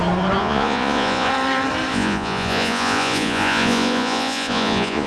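Two drift cars' engines at high revs, the pitch rising and falling as the throttle is worked through the slide, over tyres squealing and spinning in the drift.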